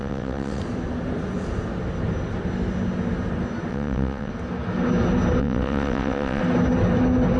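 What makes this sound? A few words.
engine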